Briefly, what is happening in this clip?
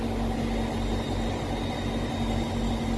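A diesel engine idling steadily, with a strong low hum.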